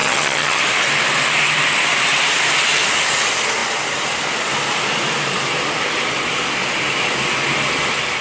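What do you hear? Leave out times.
American Flyer S-gauge model passenger train running on its track.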